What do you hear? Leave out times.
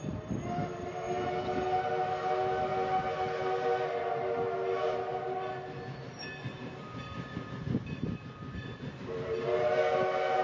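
Everett Railroad steam locomotive No. 11's whistle blowing three long blasts, several notes sounding together as a chord, the last blast the loudest. A low rumble from the approaching train runs beneath.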